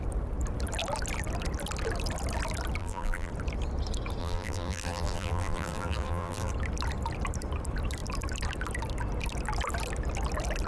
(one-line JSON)
{"title": "Saint-Pierre-lès-Elbeuf, France - Eure confluence", "date": "2016-09-19 15:00:00", "description": "The Eure river confluence, going into the Seine river. It's a quiet place, contrary to Elbeuf city.", "latitude": "49.29", "longitude": "1.04", "altitude": "4", "timezone": "Europe/Paris"}